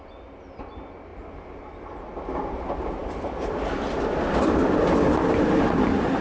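Siemens Vectron electric locomotive running light, passing close by: a rising rush of wheels on rail that peaks about four and a half seconds in, with a run of sharp clicks as the wheels cross rail joints, then begins to fade.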